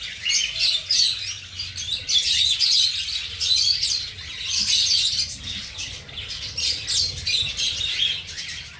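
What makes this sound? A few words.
cage birds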